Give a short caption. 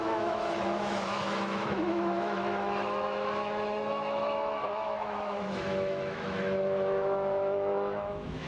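Several GT race cars passing at racing speed one after another, their engine notes rising and falling through gear changes, with more than one engine often heard at once.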